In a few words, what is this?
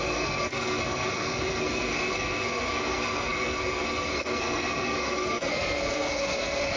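machine, file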